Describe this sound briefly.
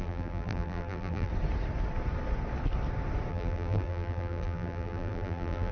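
Toyota Innova MPV moving slowly past at close range: steady engine and tyre noise over a continuous low rumble.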